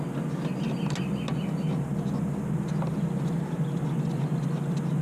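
Small clicks and ticks of a bolt being fitted by hand into a plastic thermostat housing, with two sharp clicks about half a second in and faint scattered ticks after, over a steady low hum.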